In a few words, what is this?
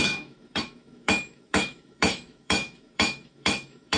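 hammer on anvil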